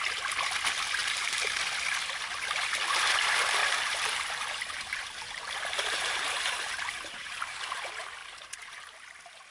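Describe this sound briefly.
Many fish thrashing and splashing at the water's surface, crowded inside a gill net being drawn in a shallow pond.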